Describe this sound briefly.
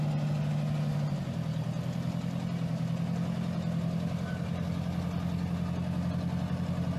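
Ford 600 tractor's four-cylinder gas engine running steadily at a low, even speed.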